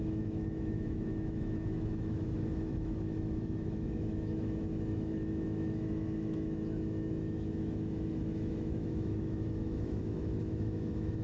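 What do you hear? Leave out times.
Airbus A330-300 airliner at takeoff, heard from inside the cabin: the twin jet engines are running at takeoff power, a loud steady rush of noise with a low, steady hum under it, through the takeoff roll, liftoff and initial climb.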